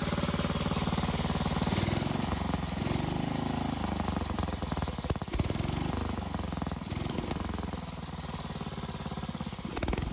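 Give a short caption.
A 1968 Sears Suburban 12 garden tractor's engine running and chuffing.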